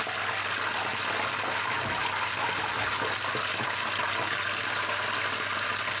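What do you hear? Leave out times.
Belyashi (meat-filled yeast-dough pies) frying in hot vegetable oil in a skillet, the oil sizzling steadily.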